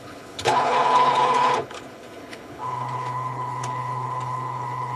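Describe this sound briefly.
Epson inkjet printer mechanism running.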